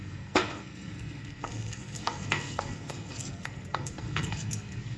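A spoon stirring mustard-seed tempering into coconut-mint chutney in a stainless steel bowl, with irregular light clinks and scrapes of the spoon against the steel. A single sharp knock comes about half a second in.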